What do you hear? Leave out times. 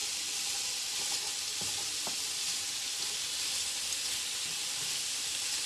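Sliced pork sizzling steadily in oil in a frying pan while it is stirred and separated with chopsticks.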